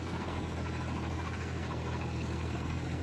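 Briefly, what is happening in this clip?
Tractor engine running steadily with a low hum, carrying a pesticide sprayer.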